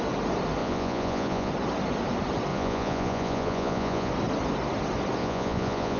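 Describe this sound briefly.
Steady rushing of water falling at Tegenungan Waterfall, an even, unbroken noise.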